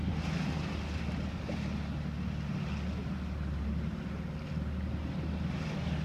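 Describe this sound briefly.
A boat's engine running steadily under wind and water noise.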